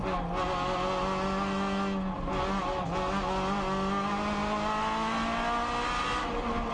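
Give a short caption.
Rally car engine at high revs, heard from inside the cabin, holding a steady, loud note that dips briefly and recovers several times.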